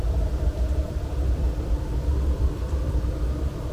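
Steady low rumble of street traffic, with a faint engine hum over it.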